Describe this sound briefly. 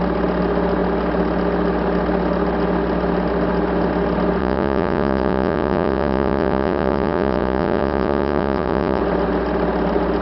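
A steady machine drone, like a motor or engine running, that holds several steady tones and never changes in level.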